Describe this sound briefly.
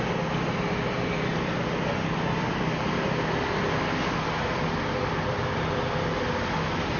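Steady workshop background noise: a constant low hum under an even hiss, with no distinct knocks or tool sounds.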